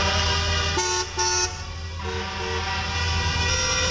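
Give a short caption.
Car horns honking from a line of passing cars, several held horn tones overlapping and changing as the cars go by, over a steady low rumble.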